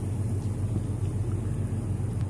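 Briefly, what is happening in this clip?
Steady low kitchen hum.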